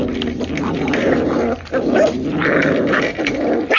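Corgi puppies growling steadily as they crowd together eating from one bowl, with short clicks of lapping and chewing. There is one sharp louder sound near the end.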